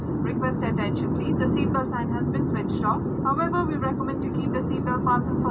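Steady drone of a jet airliner cabin in flight, with engine and air noise heard from a window seat, and a voice talking over it.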